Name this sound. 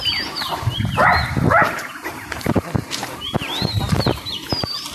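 goat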